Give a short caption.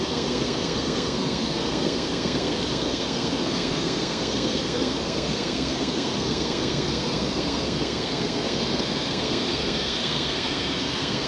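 Tejas Rajdhani Express coaches rolling past on the rails: a steady rush of wheel and rail noise that holds until the train's end.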